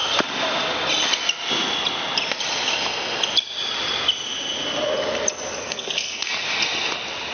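Badminton rally: rackets striking the shuttlecock with sharp clicks about once a second, and sneakers squeaking on the wooden court floor, echoing in a large gym.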